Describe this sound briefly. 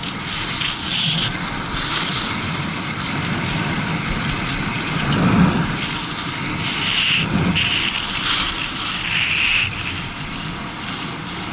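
Skis scraping and carving over hard-packed, tracked piste snow: a continuous hissing scrape that swells and fades with each turn.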